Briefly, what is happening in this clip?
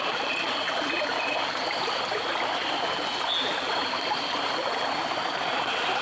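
A stream running steadily, an even rush of water.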